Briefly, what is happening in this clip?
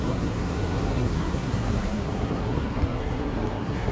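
Ocean surf breaking and washing over a rocky shore, with wind rumbling on the microphone.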